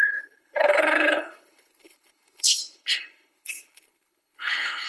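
Human voices producing isolated vocal sounds of a letter piece: a whistled tone that stops about half a second in, a short sung vowel, three quick hissed consonants, then a longer breathy hiss near the end.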